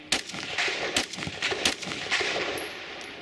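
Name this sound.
rifle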